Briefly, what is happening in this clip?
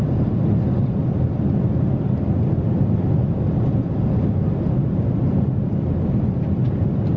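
Steady low cabin roar of a Boeing 777-300ER airliner in cruise. It is an even rumble of airflow and engine noise that does not change.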